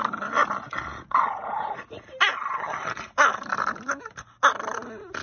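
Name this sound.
dog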